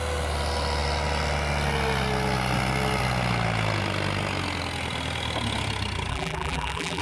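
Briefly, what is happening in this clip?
A recording of a tractor engine running, with its pitch falling away in long sweeps.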